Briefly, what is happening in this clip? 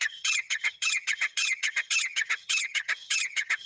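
Grey francolin calling.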